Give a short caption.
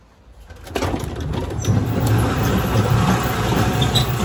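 Electric garage door opener running as a sectional garage door rolls up.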